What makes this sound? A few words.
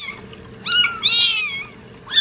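kitten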